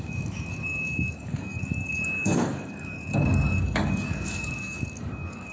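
Crane-hung hydraulic clamshell grab being lowered: a few knocks and a heavy thud about three and a half seconds in, over a steady high-pitched tone.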